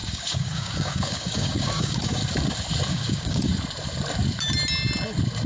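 Bullocks' hooves and a wooden plough sloshing and squelching through flooded paddy mud, with a brief high ringing, like a small bell, about four and a half seconds in.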